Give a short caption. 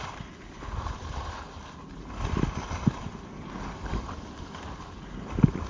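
Skis sliding and scraping over snow on a downhill run, with wind buffeting the microphone and several sharp knocks along the way.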